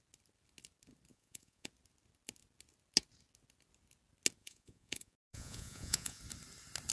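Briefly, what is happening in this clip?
Wood fire crackling faintly in a metal fire bowl.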